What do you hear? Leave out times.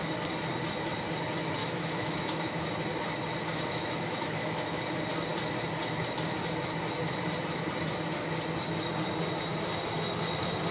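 Fracino Roastilino fluid-bed coffee roaster running: a steady blower rush with coffee beans rattling as hot air tumbles them round the glass roasting chamber.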